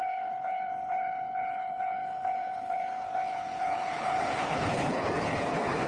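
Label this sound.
level crossing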